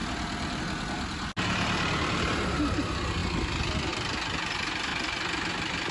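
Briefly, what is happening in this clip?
Mahindra Arjun Novo 605 DI-i tractor's diesel engine running steadily at low revs while the tractor creeps forward in low gear.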